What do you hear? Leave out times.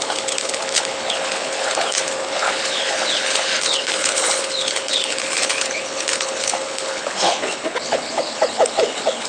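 Clay pot of fish broth boiling hard over a small wood fire, with scattered crackling clicks and a wooden spoon stirring, while birds chirp.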